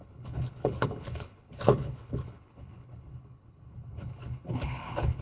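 Small clicks and knocks from hands working wiring and connectors behind a UTV dash panel, a few sharp ones about a second and one and a half seconds in, with the ignition keys jangling.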